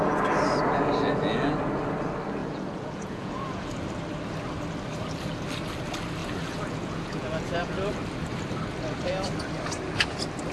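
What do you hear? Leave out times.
A boat's motor runs steadily at slow-trolling speed with a low hum.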